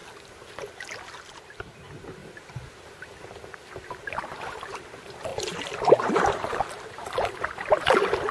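Kayak paddles dipping and splashing in the water, an irregular run of strokes that grows louder in the second half.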